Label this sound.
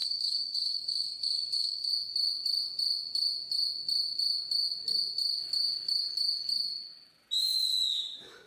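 cricket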